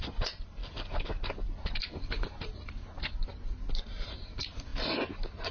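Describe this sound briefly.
Close-miked eating of noodles in soup: wet chewing and small mouth clicks throughout.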